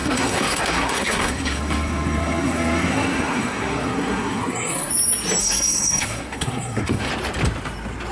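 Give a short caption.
Mack LE garbage truck's Amrep side-loader arm lifting and dumping a cart, with repeated loud bangs and rattles as the cart is shaken out over the hopper. The truck's diesel engine revs up and down to drive the arm's hydraulics.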